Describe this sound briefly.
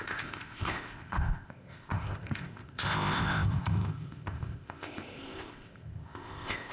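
Cordless drill with a hole saw against ceramic wall tile, cutting around a mixer body to gain clearance.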